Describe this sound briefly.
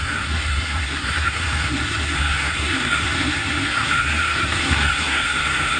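Snowmobile riding along a groomed trail: the engine and track run steadily with a constant whine.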